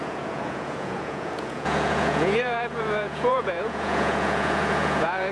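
A steady rushing noise gives way, about one and a half seconds in, to a steady low engine hum with people talking over it.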